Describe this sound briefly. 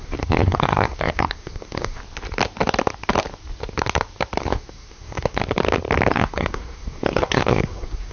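Plastic bristles of a paddle hairbrush being scratched and rubbed close to the microphone. It comes in bursts of rapid, crackly clicks with short quieter gaps between them.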